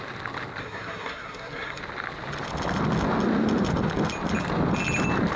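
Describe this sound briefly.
Mountain bike ride heard from a camera on the bike or rider.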